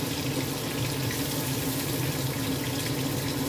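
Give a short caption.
Cornstarch-coated chicken pieces sizzling steadily in hot oil in a wok, with a steady low hum underneath.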